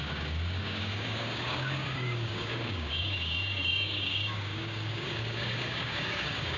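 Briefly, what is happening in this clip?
Street traffic noise with a motor vehicle engine running nearby, a low hum that wavers in pitch.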